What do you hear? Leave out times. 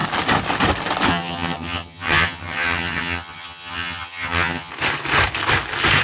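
Plastic sack of potting soil rustling and crackling as a planter is filled with soil, a dense run of crinkles and crackles with no pause.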